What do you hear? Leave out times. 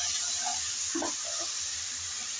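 Onion, garlic and spice masala sizzling in hot oil with a little added water in a non-stick kadai, stirred with a wooden spatula.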